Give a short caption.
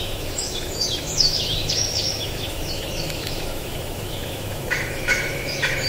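Turkey calling.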